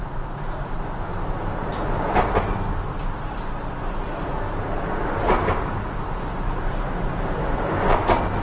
Soundscapes > Urban
Sound taken underneath bridge with cars hitting ramp as they cross.